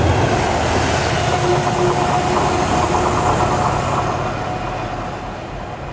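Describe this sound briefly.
Diesel locomotives passing close by.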